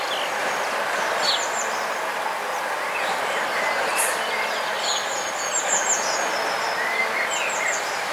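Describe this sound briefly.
Small birds chirping and trilling in short high phrases, again and again, over a steady background hiss.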